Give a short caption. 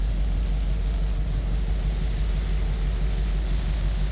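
Deep, steady machine rumble with a rapid even pulse, and a faint steady hum above it.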